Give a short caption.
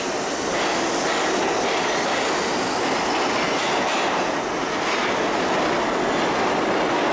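New York City Subway R62A train pulling out of a station.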